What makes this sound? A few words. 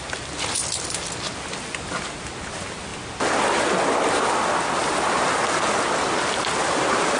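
footsteps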